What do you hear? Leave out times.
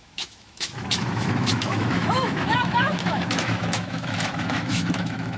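Scattered light clicks and faint voices.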